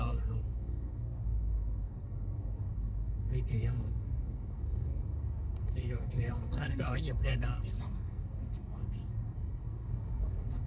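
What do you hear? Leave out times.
Steady low road and engine rumble heard from inside the cabin of a moving car, with people talking at intervals over it.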